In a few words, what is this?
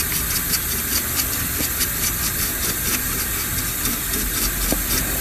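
CNC mill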